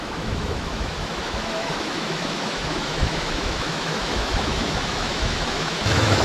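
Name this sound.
river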